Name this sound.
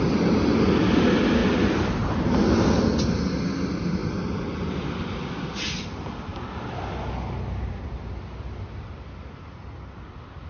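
fire engine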